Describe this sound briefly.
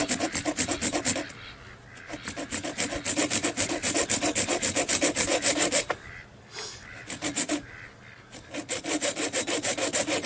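Worn hacksaw blade sawing in quick short strokes at the metal pin of a clothing security tag. The strokes come in three long runs.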